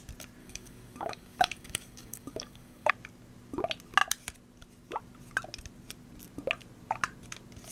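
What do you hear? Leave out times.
Thin plastic water bottle handled and squeezed close to the microphone: irregular crinkles, taps and clicks, with a faint steady hum underneath.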